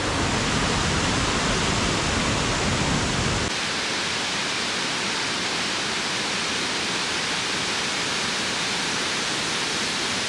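Steady rushing of waterfalls, a dense even hiss of falling water. About three and a half seconds in, the deep rumble under it drops away and a thinner rush carries on.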